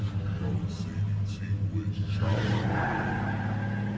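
A car engine running with a deep, steady drone. Its noise swells and roughens about two and a half seconds in, as if the car is pulling away. The sound is slowed down and lowered in pitch in the chopped-and-screwed style.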